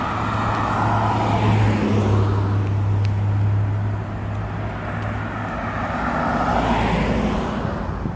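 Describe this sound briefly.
Road traffic: cars passing one after another, each swelling and fading away, about five pass-bys.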